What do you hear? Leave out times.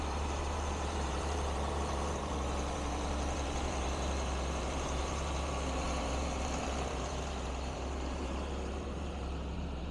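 John Deere 4840 tractor's turbocharged six-cylinder diesel running steadily as the tractor drives.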